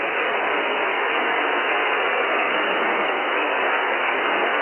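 Steady single-sideband receiver hiss: the empty QO-100 narrowband transponder passband heard in USB through the Goonhilly WebSDR, with no signal on the frequency. The hiss is narrow and thin, cut off sharply above the voice band by the receive filter.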